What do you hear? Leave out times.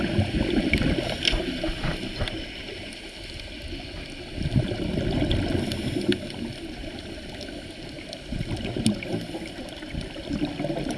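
Muffled underwater noise through a camera housing.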